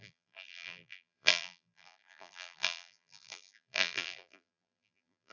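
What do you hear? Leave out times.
A sealed box of hockey trading cards being unwrapped and opened by hand: irregular clicks, taps and crinkles of the shrink-wrap, cardboard and plastic.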